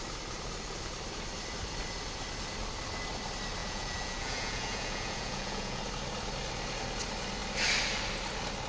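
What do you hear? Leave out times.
Isuzu water tanker truck's diesel engine idling steadily.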